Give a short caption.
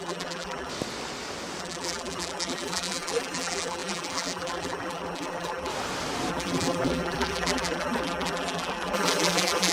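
Muddy storm runoff rushing along a street gutter as a steady rush of water.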